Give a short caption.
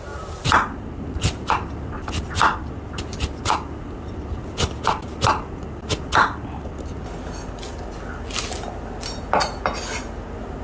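Knife chopping lemons on a cutting board.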